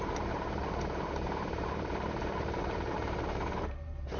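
Electric trailer tongue jack motor running steadily for about four seconds, then cutting off abruptly, as it moves the trailer tongue to set the hitch head's angle.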